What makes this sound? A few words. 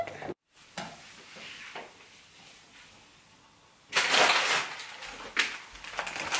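paper bag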